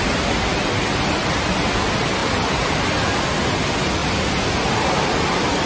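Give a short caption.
Steady rushing background noise with a faint murmur of distant voices: indoor shopping-centre ambience.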